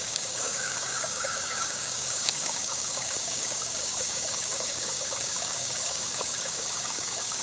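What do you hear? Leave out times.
Shallow woodland stream trickling gently over rocks, a steady water sound, with a few faint clicks here and there.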